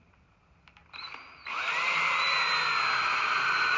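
Cordless drill driving a wood screw with a square Robertson No. 2 bit into a pre-drilled hole in a wooden rack arm. A short light spin comes about a second in, then a longer run of about two and a half seconds whose whine drops slightly in pitch and stops suddenly near the end.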